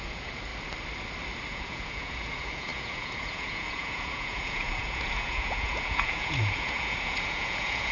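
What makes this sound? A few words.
spring water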